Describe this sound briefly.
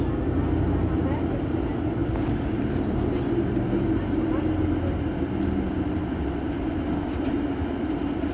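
Iveco Crossway LE city bus's diesel engine idling steadily while the bus stands still, with people's voices around it.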